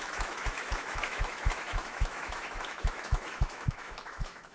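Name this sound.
audience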